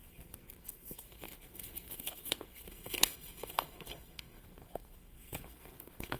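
Folded paper instruction leaflet being unfolded and flipped over by hand: faint, scattered crisp rustles and crinkles of paper.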